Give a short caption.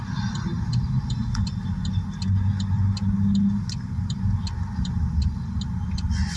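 Car idling in stopped traffic, heard from inside the cabin as a steady low rumble, with a few faint clicks.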